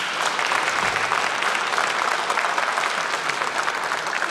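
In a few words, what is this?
applause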